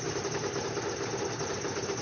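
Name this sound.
gyrocopter engine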